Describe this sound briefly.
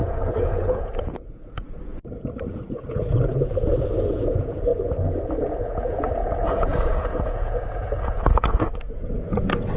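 Muffled underwater noise picked up through an action camera's waterproof housing: a steady low rumble and hiss.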